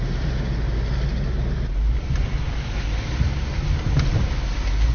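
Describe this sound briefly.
Hummer H3 driving through a muddy puddle, water sloshing around its tyres over the engine's low rumble.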